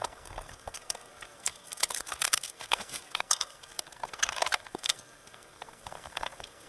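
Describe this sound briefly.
Irregular clicks, taps and knocks of hands handling a Sony MiniDisc deck as it is put back together, with no steady rhythm.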